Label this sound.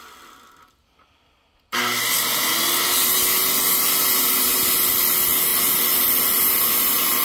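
circular saw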